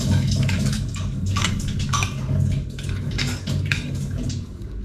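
Clattering and clinking of hard objects knocked together in quick, irregular strikes, over a low steady hum.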